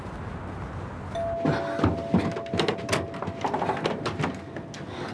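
Steady background noise, then a held doorbell tone for about two seconds, starting about one and a half seconds in. Over and after it comes a run of sharp knocks and clicks from a door being handled and opened.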